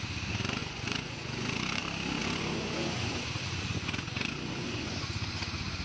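ATV engine running at low revs with a rapid, steady firing beat as the quad is worked over a rock ledge in a stream, with a few brief knocks about a second in and again near the middle.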